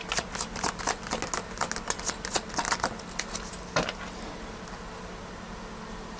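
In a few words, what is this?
playing cards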